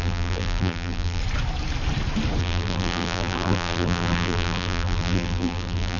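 Wind buffeting the microphone over the sea and a boat, a steady low rumble with no pauses.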